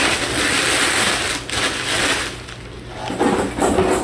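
Paper gift wrapping rustling and crinkling as a package is handled and unwrapped, dying away after about two and a half seconds.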